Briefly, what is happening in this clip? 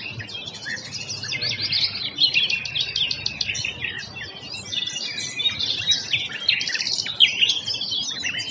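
Many songbirds singing together, a dense chorus of overlapping chirps, trills and short whistled phrases with no pause.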